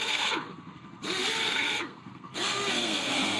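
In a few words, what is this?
motorcycle engine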